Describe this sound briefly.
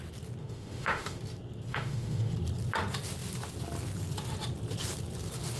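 Cleaver slicing young coconut meat into strips on a wooden chopping board.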